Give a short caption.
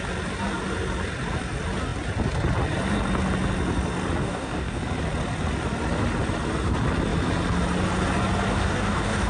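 Motorcycle engine running at riding speed, its note rising and falling a little with the throttle, under steady rushing wind noise.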